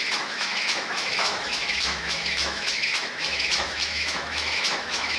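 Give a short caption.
Speed rope doing double-unders: the rope whirring round and slapping the floor in a fast, even rhythm of sharp ticks that never breaks.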